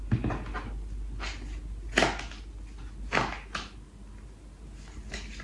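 Tarot cards being gathered from the table and handled in the deck, heard as about six short papery swishes, the strongest a little over one and a half seconds in and about three seconds in.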